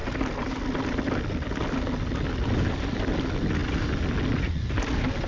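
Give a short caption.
Wind noise on an action camera's microphone and mountain bike tyres rolling and rattling over a dirt trail at speed.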